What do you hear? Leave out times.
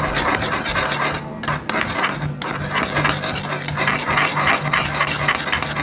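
Metal spoon stirring and scraping around a stainless steel mixing bowl, mixing a thick mayonnaise and sriracha sauce. Continuous rapid scraping with a couple of short pauses.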